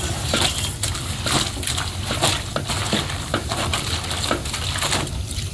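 Wet clothes being kneaded and squeezed by hand in a metal basin of water, giving irregular sloshes and splashes, about one or two a second.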